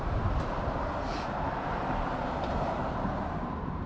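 Steady road traffic noise, with a few faint ticks and a brief hiss about one and a half seconds in.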